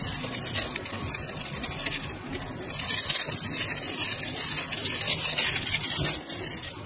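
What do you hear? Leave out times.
Thin bamboo weaving strips rustling and scraping against each other as they are pulled and threaded by hand through a woven bamboo cone, with many small ticks.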